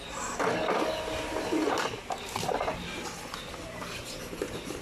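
Light clicks, knocks and rustling as a hand handles the sheet of paper and the cable lying on top of an inkjet printer, the loudest few about half a second in.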